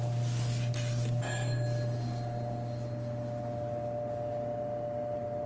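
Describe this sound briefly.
Da-Sota hydraulic elevator arriving and working its doors.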